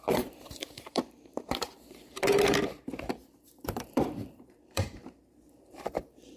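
Crinkling and rustling handling noises: a series of short scrapes and knocks, with a longer, louder rustle about two seconds in.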